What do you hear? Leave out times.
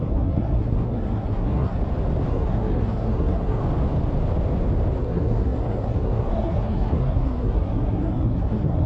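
Steady road noise of a car driving along a highway: tyre rumble and wind rushing over the microphone, unchanging throughout.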